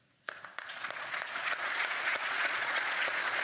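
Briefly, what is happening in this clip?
Audience applauding.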